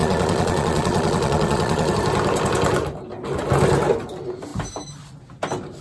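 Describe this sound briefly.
Janome Skyline computerized sewing machine stitching a side seam through two layers of vinyl.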